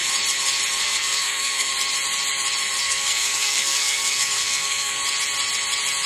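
Small DC motor in a yellow plastic gearbox running steadily, giving a steady whine as it turns a toy drill bit down into sand.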